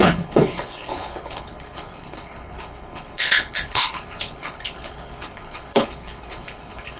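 Aluminium drink can opened by its pull tab: a short hiss of escaping gas and sharp pops of the tab about three and a half seconds in, amid small clicks of handling. A single sharp knock about six seconds in as the can is put down.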